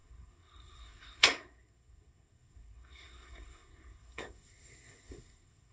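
Two sharp knocks, a loud one about a second in and a softer one about three seconds later, then a few faint clicks near the end, over quiet room tone with a light rustle of handling.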